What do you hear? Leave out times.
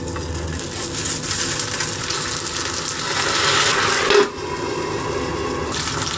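Rice paper dumplings frying in oil in a nonstick pan.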